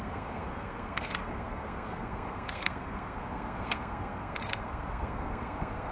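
DSLR camera shutter firing five times, irregularly a second or so apart, each a short mechanical click-clack. A steady low rumble runs underneath.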